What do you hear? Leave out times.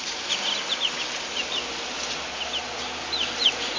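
Young chickens peeping.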